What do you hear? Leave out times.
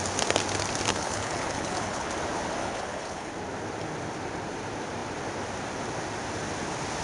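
Steady rushing water noise.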